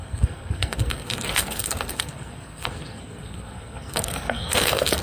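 Handling noises of a freshly caught barracuda being gripped and lifted: scattered sharp clicks and rustles, with a denser flurry about four seconds in.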